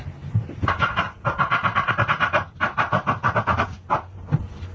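A fast run of sharp taps or knocks on wood, about nine a second, with a short break near the middle. It stops a little before the end, with one more knock after it.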